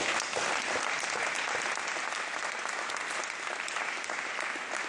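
An audience applauding, many hands clapping together; the clapping thins out and gets quieter toward the end.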